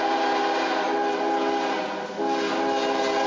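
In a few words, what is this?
train horn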